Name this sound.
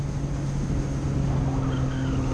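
jet ski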